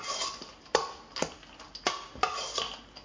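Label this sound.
kitchen utensils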